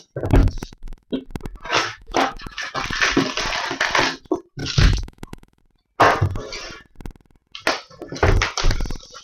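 Sports card packs being handled and torn open on a tabletop. The pack wrapper crinkles and tears in two longer stretches, about two seconds in and again near the end, between short knocks and thuds as packs and cards are set down on the table.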